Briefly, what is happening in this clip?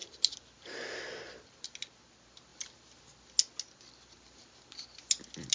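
Small metallic clicks and taps of a Ruger Mark IV pistol frame and its lockwork being handled during reassembly.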